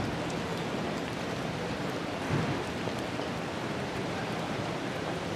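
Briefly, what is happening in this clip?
Steady hiss of rain.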